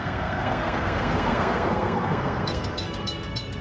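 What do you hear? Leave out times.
A rising rush of noise from an approaching train. After a cut, a railroad crossing's mechanical bell rings steadily with rapid, evenly spaced strikes.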